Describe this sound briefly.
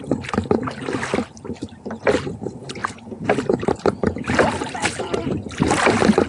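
Oars of a rowed duck punt pulling and splashing through the water stroke after stroke, with sharp knocks and clicks among the splashes.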